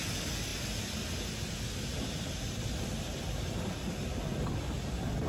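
A rail-washing train rolling past with its wheels rumbling on the rails and a rushing hiss from its high-pressure water spray. The hiss fades as the rear cab car goes by and the train pulls away.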